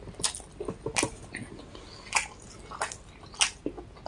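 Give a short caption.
A person chewing and biting into chicken wings close to the microphone.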